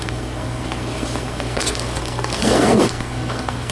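Cardboard-and-plastic packaging being handled: a zipper-like rasp and rustle with a few sharp clicks, a loud knock near the end, and a short vocal sound about three seconds in.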